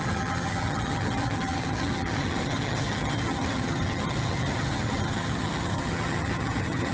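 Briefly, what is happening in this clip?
A BNSF doublestack intermodal train passes at speed.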